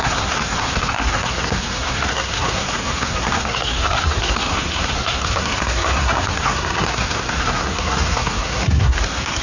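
Light rain pattering on the pond and the surrounding leaves: a steady crackle of fine drops. A single low thump comes about eight and a half seconds in.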